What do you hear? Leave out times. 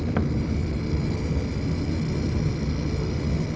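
Rebuilt Jet 700LL septic aerator's induction motor running steadily under test: a dense low hum with a thin, steady high whine over it. The owner later put its noisiness down to a wire, torn loose by the centrifugal switch, rubbing inside the case.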